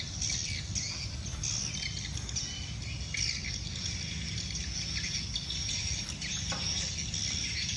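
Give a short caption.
Many small birds chirping and twittering continuously, with a steady low rumble underneath.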